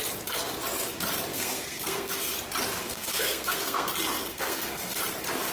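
Cow being milked by hand: squirts of milk hiss into a steel pail that already holds milk, in a steady rhythm of about two to three squirts a second.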